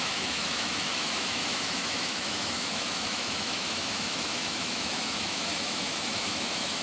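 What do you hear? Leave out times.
Small mountain waterfall cascading down a rocky stream into a pool: a steady, unbroken rush of falling and splashing water.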